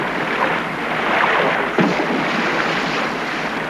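Water splashing and churning as a gray whale calf thrashes its body and tail against the side of a small boat, with a sharper splash a little over halfway through.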